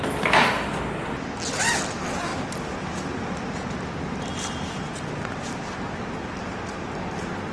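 A zipper on a black leather bag pulled about half a second in, then a brief pitched squeak as the bag is handled, over a steady hiss.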